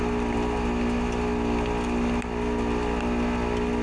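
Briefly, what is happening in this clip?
A Ruud Achiever RP14 heat pump running its defrost cycle: a steady compressor hum with several held tones, the outdoor fan stopped. Scattered sharp ticks and water dripping come from the ice melting off the coil.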